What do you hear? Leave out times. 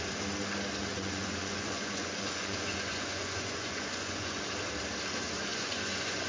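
Paneer cubes frying in hot oil in a non-stick wok, a steady sizzle with a steady hum underneath.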